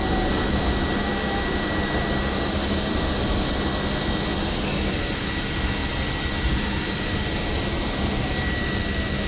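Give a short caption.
R44 subway car running along the line, heard from inside the car: a steady loud rumble of wheels on rail with a high-pitched whine held on a few steady notes.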